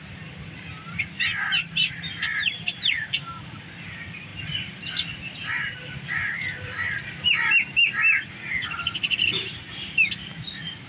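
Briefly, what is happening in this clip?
Birds chirping: many short, high chirps coming in bunches, busiest in a few clusters, over a steady low hum.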